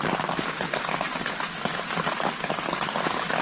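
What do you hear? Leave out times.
Rain falling on a tent, heard from inside: many irregular drops tapping on the tent fabric.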